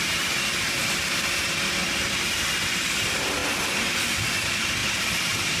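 REHOO FIA-1800 fabric inspection machine running, cloth feeding steadily over its rollers: an even hiss with a faint low hum underneath.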